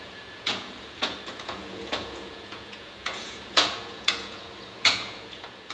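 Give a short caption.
Wooden pav bhaji masher knocking against the bottom and sides of a metal kadhai while mashing a soft tomato and onion gravy.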